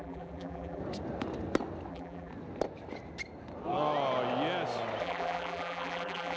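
Tennis ball struck by rackets in a rally: single sharp pops about a second apart over a low crowd murmur. About three and a half seconds in, the crowd breaks into loud cheering and shouts that run into applause.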